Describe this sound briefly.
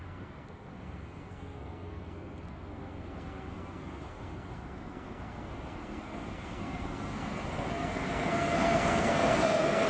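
Container freight train passing through a station.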